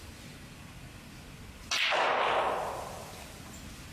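A snooker cue strikes the cue ball with a sharp click about two seconds in, followed by a rushing noise that fades away over about a second.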